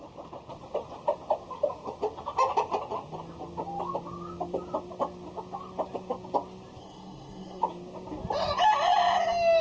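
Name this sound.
rooster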